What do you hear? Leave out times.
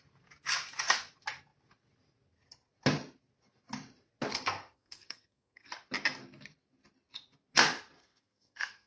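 Hard plastic toy gun parts clicking, knocking and rattling against each other as they are handled and fitted together, in irregular short bursts with pauses between.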